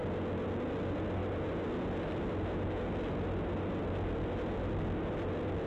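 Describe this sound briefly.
Bobcat skid steer loader's engine running steadily and loud, heard from inside the operator's cab as the machine drives, with a constant hum and a steady higher tone over it.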